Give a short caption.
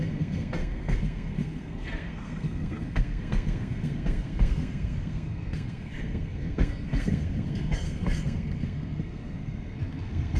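Container freight train hauled by a JR Freight EF210 electric locomotive passing at speed.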